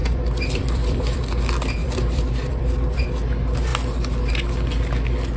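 Paper banknotes being handled and flicked through a stack, with light rustling and crinkling and a few faint clicks over a low steady hum.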